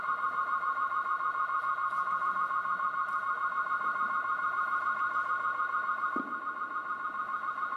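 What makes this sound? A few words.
fountain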